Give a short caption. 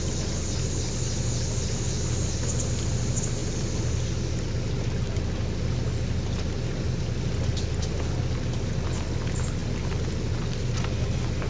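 Steady outdoor background noise.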